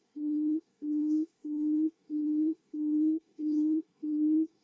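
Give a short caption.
Barred buttonquail giving its deep booming call.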